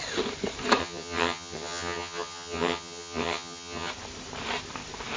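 Close-miked chewing of a crisp mouthful of rose apple (wax apple): wet crunches about two a second, growing softer near the end.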